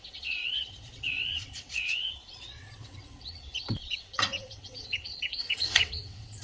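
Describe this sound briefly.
Several birds chirping and singing: repeated short whistled calls and chirps.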